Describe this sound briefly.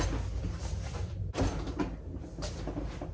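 Handling noise close to the microphone: rustling and bumping.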